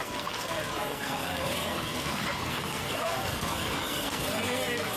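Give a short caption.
Hooves of harnessed carriage horses clip-clopping on an asphalt street as the carriages pass, steady throughout, with people talking in the background.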